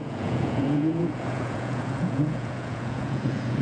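A watercraft engine running steadily under a rush of wind and water, with a couple of short rises in pitch.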